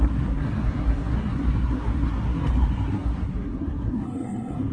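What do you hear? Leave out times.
Car driving on a highway, heard from inside the cabin: steady road and engine noise.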